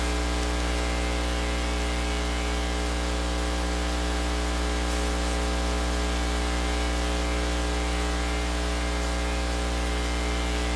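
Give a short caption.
Steady electrical mains hum with a dense stack of buzzy overtones, under a layer of hiss, unchanging.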